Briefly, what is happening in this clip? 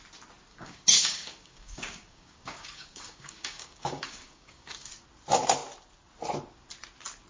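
Irregular crunches, rustles and knocks of a person moving about close to a hand-held camera.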